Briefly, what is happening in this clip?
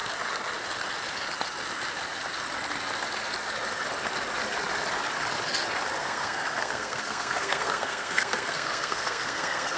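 Model train running on its track, heard from a camera riding on the hauled wagon: a steady whirring of small electric motors and wheels rolling on the rails, with a few faint clicks over the rail joints.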